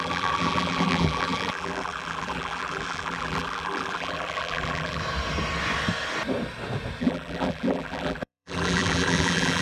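Handheld rotary tool running steadily, grinding the old paint off the edge of a painted wooden deck beam. The sound breaks off for a moment near the end, then resumes.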